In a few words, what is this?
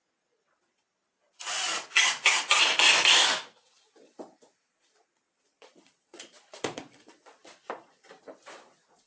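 cordless drill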